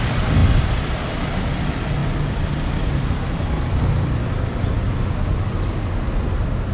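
Steady road traffic noise: a continuous rumble of passing vehicles with no distinct single event.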